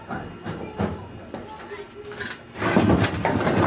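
A broken wooden pallet being ripped out from under a heavy engine block: scattered knocks and creaks of wood, then, about three seconds in, a loud run of cracking and scraping.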